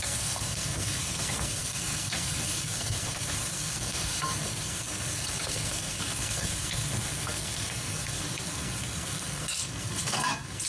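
Lobster pieces sizzling in a hot stainless steel wok while a wooden spatula stirs and scrapes through them, with many small clicks over the steady frying hiss. A few louder knocks come near the end.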